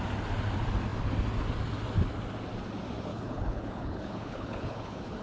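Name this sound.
ambient noise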